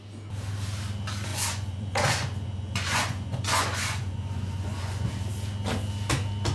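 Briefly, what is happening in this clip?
Industrial fork-type dough mixer kneading a large batch of bread dough.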